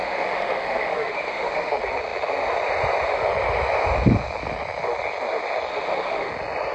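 Midland weather radio's speaker hissing with steady static on a weak NOAA Weather Radio channel. A brief low thump comes about four seconds in.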